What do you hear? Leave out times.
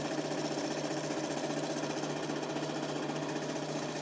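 Super 8 film projector running steadily, its motor and film transport making an even mechanical whirr with several steady tones, picked up in the room by a camcorder microphone.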